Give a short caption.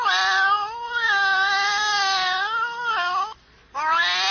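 Domestic cat meowing up at the camera in a string of long, wavering calls, about six of them with short pauses between, the pitch bending up and down within each call.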